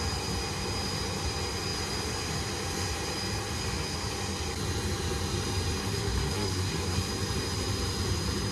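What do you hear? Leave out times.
Blackburn Buccaneer's twin Rolls-Royce Spey jet engines running on the ground, a steady high whine over a rumble.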